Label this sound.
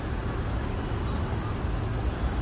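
insect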